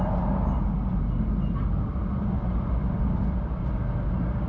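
Steady rumble and rush of a JR West 500 series Shinkansen running at speed, heard from inside the passenger cabin.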